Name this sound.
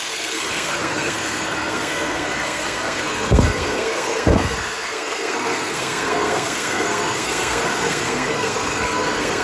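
hair dryer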